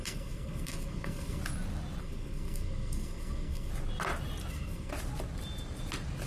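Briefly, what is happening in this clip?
A spoon knocking and scraping against a plastic bowl while mixing fish pieces in a wet spice marinade: a few sharp clicks.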